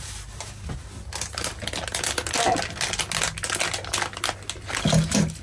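Clear plastic packet of stickers crinkling and rustling as it is opened and its contents are pulled out, in a run of short crackles. A sharp knock near the end.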